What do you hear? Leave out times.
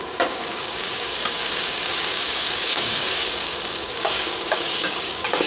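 Okra, shallots and tomatoes sizzling as they fry in a stainless steel pan, with a spatula scraping and clicking against the pan as they are stirred.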